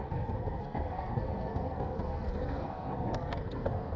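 Steady wind on a handlebar-mounted action camera's microphone and tyre rumble from a road bike rolling on asphalt, with a few light clicks about three and a half seconds in.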